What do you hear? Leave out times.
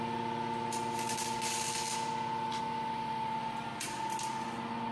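Scrap metal baler's hydraulic power unit running: the electric motor and pump give a steady hum, with several short bursts of noise over it.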